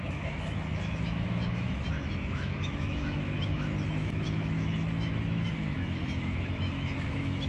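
Birds chirping and calling over a steady low hum that runs throughout.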